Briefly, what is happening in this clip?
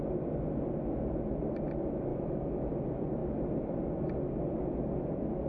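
Volkswagen Golf MkII GTI 16v's four-cylinder engine under hard acceleration, heard from inside the cabin.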